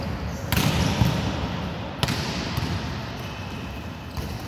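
Volleyballs being struck and bouncing on the court, sharp slaps a second or two apart that ring in a large hall's echo.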